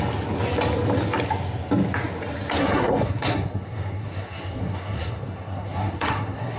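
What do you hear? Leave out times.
Goat trotters and a wooden spoon knocking against the side of a pressure cooker as the raw trotters are stirred into the fried masala, with a few scattered clatters over a low steady hum.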